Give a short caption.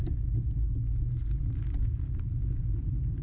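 Mountain bike rolling along a dirt singletrack with wind on the camera microphone: a steady low rumble with scattered small clicks and ticks from the tyres and bike.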